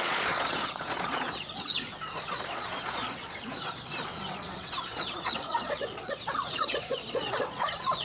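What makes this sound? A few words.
chicken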